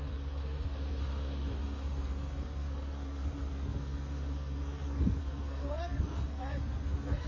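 A vehicle engine idling steadily with a low, even hum. A faint voice comes in over it during the last two seconds.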